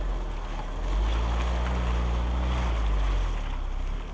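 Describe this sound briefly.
SUV engine revving up and falling back again and again as it drives over a muddy track, with tyres churning through the mud and wind buffeting the microphone on the outside of the vehicle.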